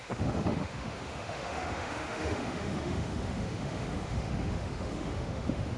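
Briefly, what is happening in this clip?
Heavy ocean surf breaking and washing in foaming around concrete breakwater blocks, with wind buffeting the microphone.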